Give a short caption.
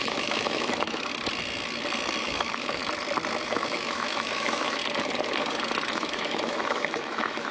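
Steady rushing noise of riding a mountain e-bike on a trail: wind on the microphone and the tyres rolling over the ground.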